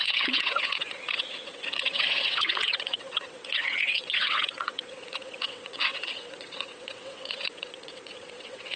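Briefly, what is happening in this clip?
Water rushing and gurgling past a submerged GoFish Cam underwater fishing camera towed on a line.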